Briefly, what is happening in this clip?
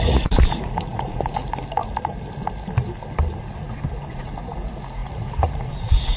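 Scuba regulator breathing heard underwater.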